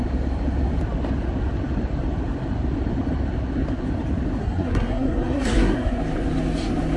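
Steady low background hum, with a few short rustling scrapes about five to six and a half seconds in as a car door trim panel is handled.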